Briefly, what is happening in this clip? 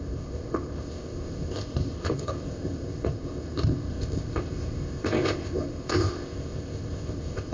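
Scattered light clicks and metal knocks as a motorcycle fuel pump assembly is handled and fitted into the fuel tank opening.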